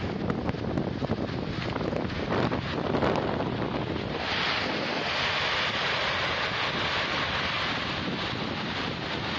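Strong wind buffeting the microphone over the steady sound of surf on a pebble beach. About four seconds in, a brighter hiss of waves washing up the shore comes to the fore.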